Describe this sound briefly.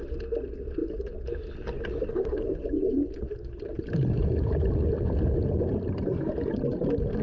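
Underwater sound of a scuba diver's breathing.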